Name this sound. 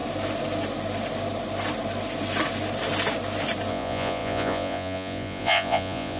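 gas stove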